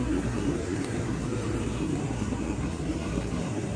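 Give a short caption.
Long Island Rail Road M9 electric multiple-unit train humming steadily at the platform, with a low drone and a steady mid-pitched tone from its on-board equipment.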